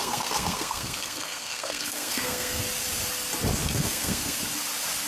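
Raw cut potatoes tipped into hot oil in a wok, breaking at once into a loud, steady deep-frying sizzle. About three and a half seconds in there is a brief louder, lower stretch as a wire skimmer works through the bubbling fries.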